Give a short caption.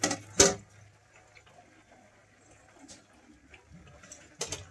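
Whole turkey frying in a propane fryer pot: hot oil bubbling and sizzling steadily.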